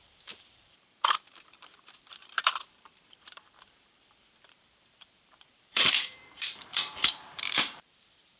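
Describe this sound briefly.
Mechanical clicks and clacks of a Mamiya RB67 medium-format film camera being worked by hand: a couple of single clicks.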